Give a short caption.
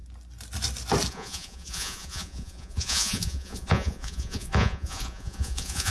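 Dry, papery onion skin crackling and tearing as a yellow onion is peeled by hand, in irregular bursts with a few sharper clicks, over a steady low hum.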